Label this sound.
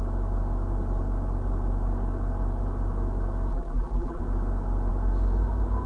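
engine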